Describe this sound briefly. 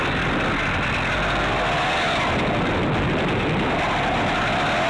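Small two-stroke engine of a motorized bicycle running loud and steady as the bike sets off from a stop.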